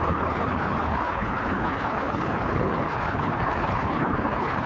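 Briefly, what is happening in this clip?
Steady wind rush on the microphone of a camera on a moving bicycle, mixed with the noise of car traffic on a wet road.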